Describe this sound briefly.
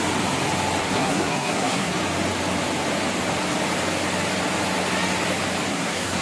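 Fast-flowing floodwater rushing in a steady, loud wash of noise, with a low steady hum underneath.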